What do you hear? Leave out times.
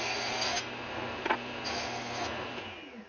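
Table saw running and cutting a 3/8-inch rabbet along the edges of a wood panel, with four separate stretches of louder cutting noise as each edge passes the blade.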